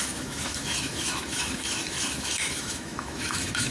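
Metal spoon stirring hot pineapple coulis in a small stainless-steel saucepan to melt the gelatine in it, with a light scraping against the pan and a few clinks of spoon on metal, the sharpest about two and a half seconds in.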